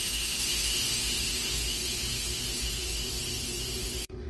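Instant Pot pressure cooker venting steam through its pressure release valve on quick release: a steady, loud hiss that slowly fades as the remaining pressure drops, then cuts off suddenly near the end.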